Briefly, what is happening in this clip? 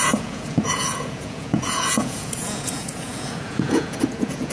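Scratch-off ticket being scraped with a handheld scratcher tool.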